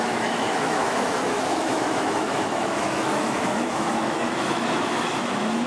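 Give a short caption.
Several dirt-track Sportsman race car engines running hard around the oval, loud and continuous, their pitches rising and falling as the cars pass and accelerate out of the turns.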